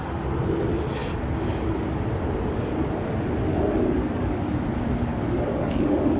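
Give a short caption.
Wind buffeting the microphone as a steady low rumble, with a few light clicks.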